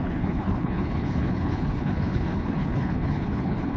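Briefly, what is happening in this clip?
Steady low rumble with a faint steady hum from a moored ferry's diesel engines running at berth.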